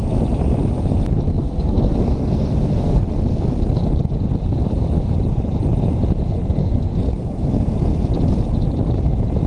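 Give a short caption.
Wind buffeting the microphone of a camera mounted on a hang glider in flight: a steady, loud, mostly low rush.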